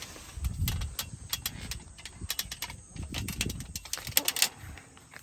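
Bare feet climbing down an aluminium ladder: a run of sharp metallic clicks and knocks from the rungs, mixed with low thuds, mostly between about a half and four and a half seconds in.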